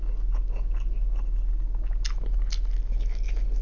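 A man chewing grilled shashlik of fatty neck meat close to the microphone: wet mouth sounds and small clicks, with a few sharper smacks about halfway through. A steady low hum runs underneath.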